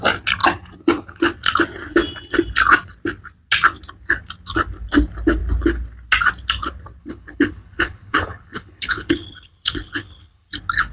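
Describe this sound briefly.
Close-miked mouth sounds.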